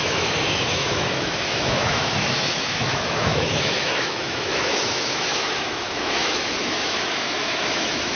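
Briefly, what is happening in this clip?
Pressure-washer wand spraying a jet of water and detergent against a semi-trailer's rear doors.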